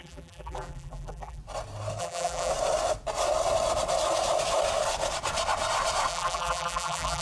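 Toothbrush-style brush scrubbing wet, foamy aluminum diamond plate in quick back-and-forth strokes, working road grime off the metal. The scrubbing starts about two seconds in and carries on, with one brief pause.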